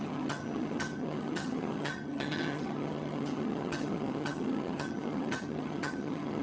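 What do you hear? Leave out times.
Hand hammer striking a red-hot steel bar on an anvil in a long run of steady blows, each with a short metallic ring, drawing a forge-welded billet out into a sunobe preform.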